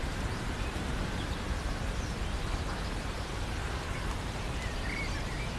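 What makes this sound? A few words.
wind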